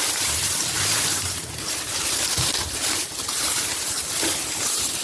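Rustling of tall grass and a phone's microphone being handled, swelling and fading in quick waves as it is carried low through the grass.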